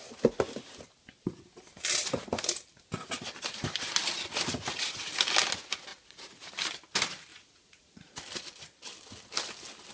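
Crumpled packing paper rustling and crinkling as it is pulled out of a cardboard box, in irregular bursts with short pauses.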